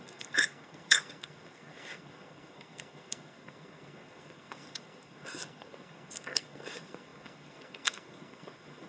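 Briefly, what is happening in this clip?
A person eating close to the microphone: chewing and biting.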